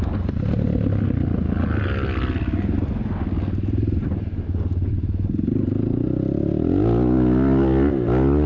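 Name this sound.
dirt bike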